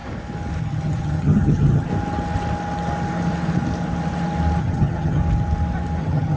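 Small car ferry Loch Striven's diesel engines running with a steady low drone and a held whine while its bow ramp comes down onto the slipway. A louder bump comes about one and a half seconds in.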